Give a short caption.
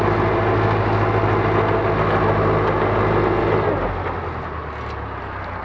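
Ursus tractor's diesel engine running steadily under ploughing load, heard from inside the cab.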